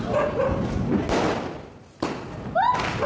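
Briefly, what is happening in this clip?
Diwali firecrackers and aerial fireworks going off, several sharp bangs echoing between the buildings of a narrow street.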